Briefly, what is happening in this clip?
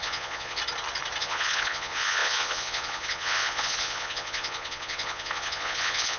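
Snow scraped and crunched in irregular bursts as it is dug away from a truck's tire with a plastic bucket, over the steady low idle of the dump truck's engine.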